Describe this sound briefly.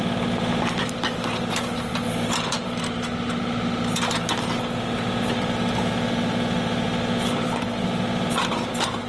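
John Deere 2038R compact tractor's three-cylinder diesel engine running steadily under hydraulic load, as its 270B backhoe drags a ripper shank through soil and roots around a stump. Frequent short sharp cracks and knocks come over the engine.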